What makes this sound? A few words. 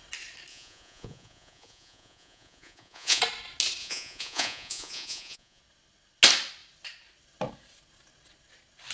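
toy gun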